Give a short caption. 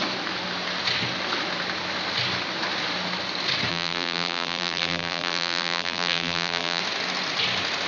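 Paper-sack tube-making line running: a loud, steady rushing clatter of rollers, chains and kraft paper web.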